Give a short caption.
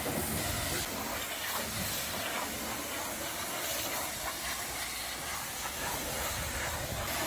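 High-pressure water jet from a pressure-washer lance hissing steadily as it blasts dirt off a truck trailer.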